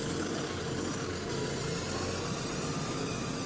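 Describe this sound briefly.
Double-decker diesel bus pulling away, its drivetrain whining steadily.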